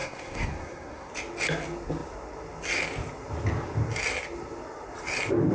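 Small kitchen knife drawn through thick rolled dough and scraping on a stone rolling board as the dough is cut into strips: a series of short separate strokes, the loudest near the end.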